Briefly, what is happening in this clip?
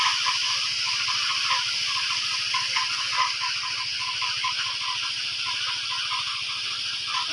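Hose sprayer misting antibacterial disinfectant over a chicken-house floor: a steady hiss with a faint low hum underneath.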